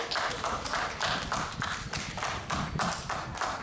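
An audience clapping in unison in a steady rhythm, about three claps a second.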